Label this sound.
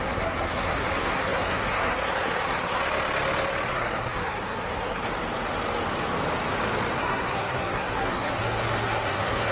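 tractor engine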